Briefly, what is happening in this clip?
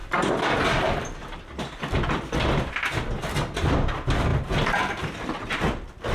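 Irregular knocks, thuds and scrapes of an old wooden window frame with glass panes being handled and knocked into a rough wall opening.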